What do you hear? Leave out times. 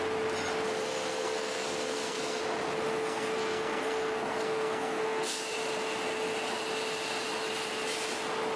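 Veneer composer (core veneer jointing machine) running: a steady mechanical clatter over a constant hum, with a few sharp clacks now and then.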